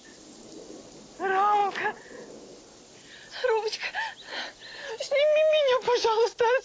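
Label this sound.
woman laughing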